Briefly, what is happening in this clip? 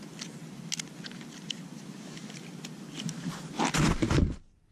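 Small plastic clicks and ticks as the spool, line and cap of a Makita string trimmer head are handled and pulled apart, over a steady low rumble.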